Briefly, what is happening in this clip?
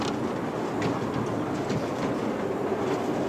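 Miniature ride-on Garratt steam locomotive running along a garden railway, growing louder as it comes closer.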